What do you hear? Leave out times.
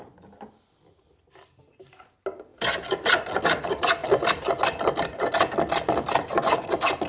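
A few light knocks.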